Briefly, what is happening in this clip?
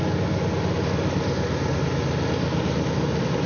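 Three BNSF diesel locomotives leading a double-stack container train, their engines making a loud, steady rumble as they pass.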